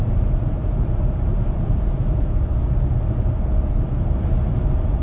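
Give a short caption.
Steady road and engine noise of a car driving, a low rumble with a constant hum.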